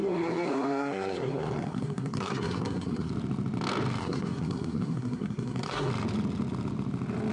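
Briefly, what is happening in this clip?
Big-bore 135 cubic inch Harley-Davidson Milwaukee-Eight V-twin with an aftermarket exhaust, revving up and down hard.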